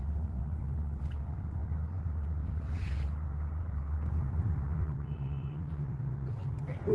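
Steady low drone of distant freeway traffic, with a short high bird call a little past the middle and a brief voice near the end.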